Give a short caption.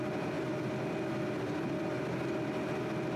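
Steady drone of farm machinery running: a tractor and a Case IH 1660 combine harvesting corn alongside, heard from inside the tractor cab, with a steady whine over the engine noise.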